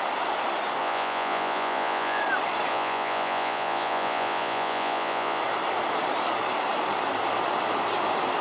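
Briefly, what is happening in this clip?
Steady rushing outdoor background noise with a constant high thin tone.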